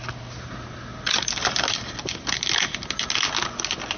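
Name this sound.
card pack wrapper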